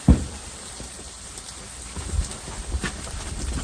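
A single sharp thump about a third of a second in. From about two seconds in, footsteps on grass and sandy ground come closer.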